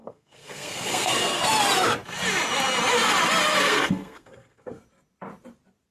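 A wood screw being driven with a screwdriver through a magnetic knife strip's mounting hole into plywood, creaking and squeaking as it turns, in two spells with a short pause between. A few light knocks of handling follow.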